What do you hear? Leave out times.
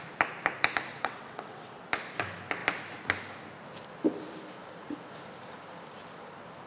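Chalk writing on a blackboard: irregular sharp taps and short scratches in clusters, with brief pauses between strokes.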